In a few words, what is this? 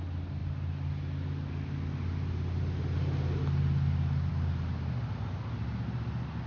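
engine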